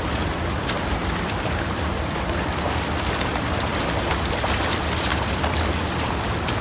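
Swimmers splashing as they swim freestyle in a pool, with scattered small splashes over a steady low hum.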